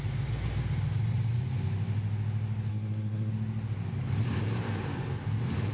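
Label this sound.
car engine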